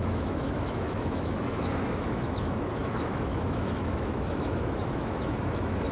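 Steady outdoor ambience: an even low rumble and hiss, with faint short high chirps now and then.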